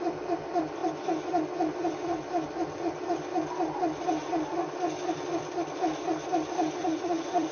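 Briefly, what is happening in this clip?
Small benchtop metal lathe running with a metal part spinning in its three-jaw chuck: a steady motor whine with a fast, even warble.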